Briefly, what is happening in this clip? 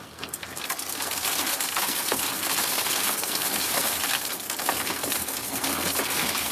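Water softener salt pellets pouring from a bag into a water softener's plastic brine tank: a steady rushing rattle of pellets cascading onto the salt pile.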